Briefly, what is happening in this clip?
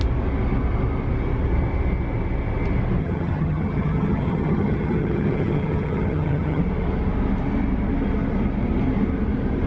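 Steady, loud cabin noise of a Boeing 777-300ER in cruise: a deep, even rumble of engines and airflow.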